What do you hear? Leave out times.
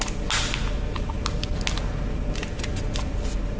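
Origami paper being folded and creased by hand: faint rustling and crinkling with a few sharp paper crackles.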